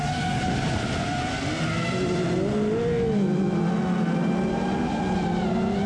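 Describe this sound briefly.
Motors running, a loud steady whine that wavers gently up and down in pitch.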